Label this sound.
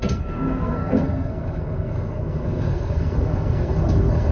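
train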